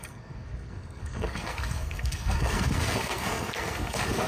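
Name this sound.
water splashing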